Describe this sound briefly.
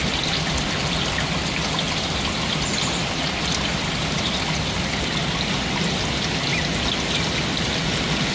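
Steady rain falling, an even hiss with no breaks, over a low steady hum.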